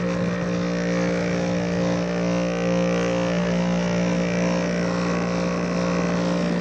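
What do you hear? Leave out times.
Homemade shaker classifier running: a repurposed tile saw motor spinning an off-centre bolt with washers, shaking a bucket sieve of sand on a plywood-topped tire. It comes on at once and runs with a loud, steady hum and vibration.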